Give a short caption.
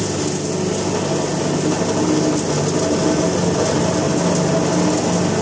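Homemade hookah-tobacco shredding machine running steadily while it cuts tobacco: a constant low hum with a high hiss over it.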